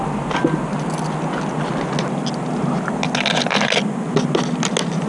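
Clear plastic tackle box being opened and handled, its lid and the lures inside clicking and clattering in short sharp bursts, busiest about three and a half seconds in.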